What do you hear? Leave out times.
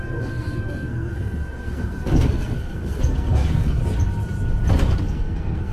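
Heuliez GX337 electric bus running, heard from inside the cabin: a low rumble under a steady high whine that drifts slightly lower.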